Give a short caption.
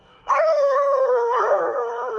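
A man and a dog howling together: long drawn-out howls that slide slowly down in pitch.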